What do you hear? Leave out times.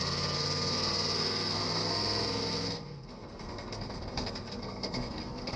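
Chevy tow truck heard from inside the cab while it accelerates on a freshly swapped automatic transmission. The engine pitch climbs.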